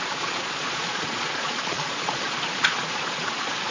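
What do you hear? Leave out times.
Steady rushing of running water, like a nearby stream.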